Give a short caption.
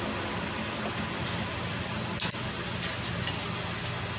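MEI 2000-series bill validator running its motor on power-up self-test.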